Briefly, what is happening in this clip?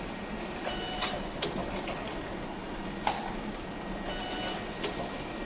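Bottle label applicator with an intermittent thermal transfer overprinter running.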